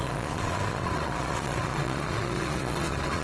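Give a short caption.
Motorcycle engine running steadily under way, with wind and road noise.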